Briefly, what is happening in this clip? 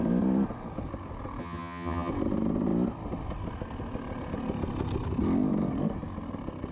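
Dirt bike engine revving up and dropping off again and again as the throttle is worked over rough trail, heard from on the bike.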